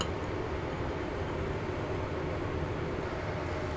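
Steady low background rumble, with a few light clinks of a metal spoon against a ceramic bowl right at the start.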